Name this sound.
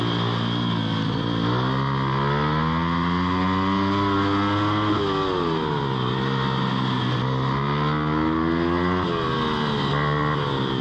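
mini motorcycle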